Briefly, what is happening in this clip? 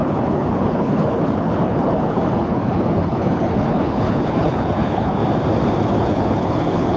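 Steady roar of traffic on an elevated expressway overhead, an even noise with no breaks.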